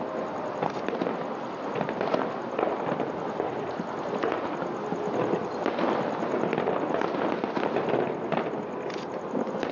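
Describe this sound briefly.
Aerial fireworks display: shells bursting in an irregular, continuous run of sharp bangs, over a steady crackle from the burning stars.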